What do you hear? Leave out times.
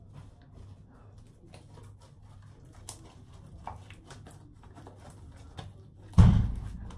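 Scattered small clicks and knocks of things being handled on a table.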